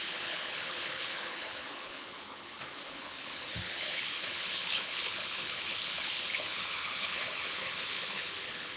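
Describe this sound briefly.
Tap water running into a sink and splashing over plastic artificial plants as they are rinsed by hand.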